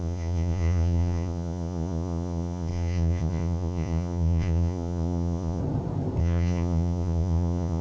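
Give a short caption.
Low, steady rumble of a car's engine and tyres while driving along a road.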